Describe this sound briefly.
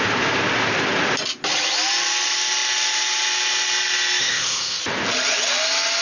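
Electric jigsaw (Black & Decker) cutting pine 1x2 boards: a steady motor whine that spins up with a rising pitch, alternating with rougher stretches of blade-cutting noise. The sound breaks off and starts again abruptly several times.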